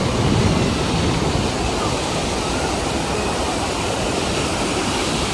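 Small waterfall of a river channel pouring over a stone weir into a churning pool, a loud, steady rush of white water.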